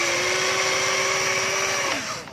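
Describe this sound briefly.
Small electric motors of a remote-control toy excavator whining in short runs as the boom, bucket and turntable move, each run gliding up in pitch as it starts and down as it stops.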